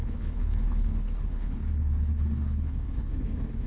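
A low, steady background rumble that swells a little in the middle and then eases. It is an unwanted noise in the room, of the kind a passing vehicle outside makes.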